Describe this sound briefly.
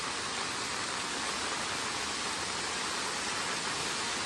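Swollen, muddy flood stream rushing in spate.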